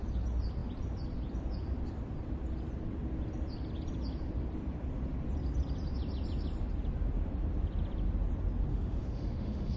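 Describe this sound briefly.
City park ambience: a steady low rumble of distant traffic with scattered bird chirps.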